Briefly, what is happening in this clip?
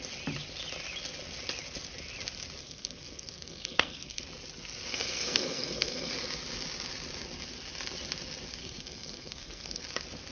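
Tomahawk steak sizzling over hot charcoal on a cast-iron grill, a steady hiss with scattered crackles and pops of dripping fat.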